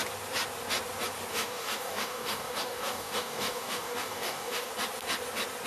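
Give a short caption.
Honey bees from a colony opened up during a cut-out, buzzing as a steady hum.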